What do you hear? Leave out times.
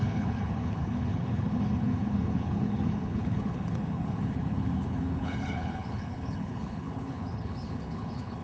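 A steady low motor-like rumble with three short, high, horn-like toots.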